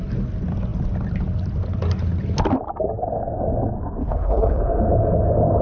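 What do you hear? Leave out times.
Boat under way on the water: a steady low motor rumble mixed with wind and water noise.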